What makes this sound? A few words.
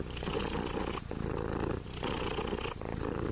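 cat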